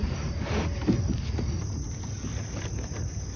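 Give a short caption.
Steady high-pitched insect chorus from the swamp at dusk, over a low rumble.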